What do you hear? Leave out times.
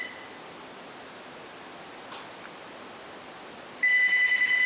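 A phone ringing.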